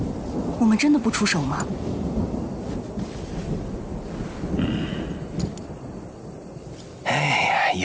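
A voice speaks briefly about half a second in. A low, steady rumble then carries on until a louder voice with a sigh near the end.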